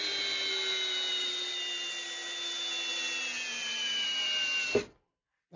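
Milwaukee cordless drill running on a Flex battery, boring a long bit into a block of wood. The motor whine sinks slowly in pitch as the bit loads it down, then cuts off suddenly about five seconds in, as the drill binds in the wood and can't be held.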